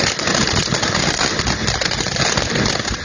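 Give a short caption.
Ground firework fountain burning: a steady rushing hiss of sparks.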